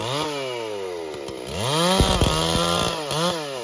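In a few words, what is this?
chainsaw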